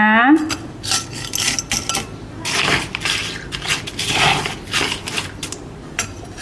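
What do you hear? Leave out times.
Crushed ice being spooned into tall drinking glasses: repeated irregular scrapes, clinks and crunches of a spoon against the bowl and glass, with the glass ringing briefly a few times.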